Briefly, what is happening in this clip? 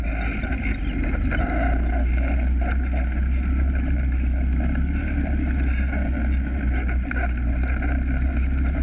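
All-terrain vehicle engine running steadily while riding along a dirt trail, heard close from on board.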